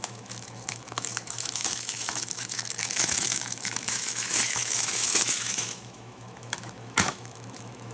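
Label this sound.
shrink-wrap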